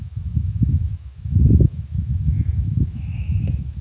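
Low, uneven rumble of wind on the microphone, swelling briefly between one and a half and two seconds in.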